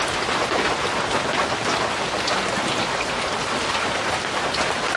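Wood fire crackling under a pan of hot oil, with a lump of ash gourd leaf and lentil batter sizzling as it fries as a pakora; a steady crackling hiss with many small scattered pops.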